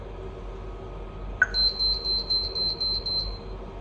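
A tap on the touchscreen, then the HOMSECUR HDK SIP(B19) video intercom's buzzer beeps seven times in quick succession, high-pitched. The beeps confirm that all fingerprint users have been deleted.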